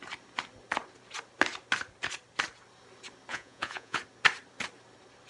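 A deck of cards being shuffled by hand, the cards riffling and slapping against each other in short, uneven strokes about three times a second.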